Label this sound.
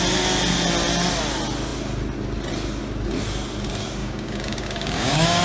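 chainsaw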